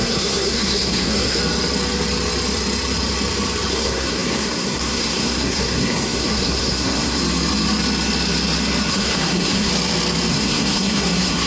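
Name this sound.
feed extruder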